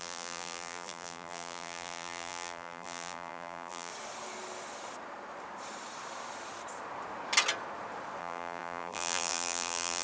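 A GUP flat-repair canister, which combines tyre sealant and compressed gas, hissing as it is pushed onto the valve and discharges into a flat mountain-bike tyre to reinflate and seal it. There is a short click about seven seconds in, and the hiss turns suddenly louder and sharper near the end.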